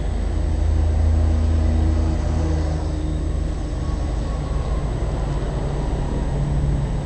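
A motor vehicle engine running nearby: a low, steady rumble that swells for a couple of seconds about half a second in, then settles. A faint, steady high-pitched whine sits above it.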